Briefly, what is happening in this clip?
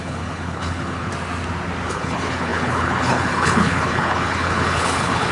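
Crepe-making counter ambience: a steady hiss and hum while batter is spread and cooks on the griddle, with a few sharp clicks and knocks of utensils.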